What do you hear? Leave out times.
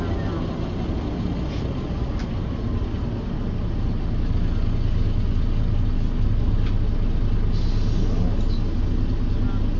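Interior sound of a 1992 Mercedes-Benz O405 city bus under way: its OM447h diesel engine running.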